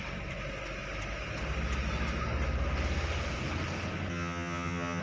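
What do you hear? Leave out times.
Truck engine running on the move, heard from inside the cab with road noise and scattered rattles.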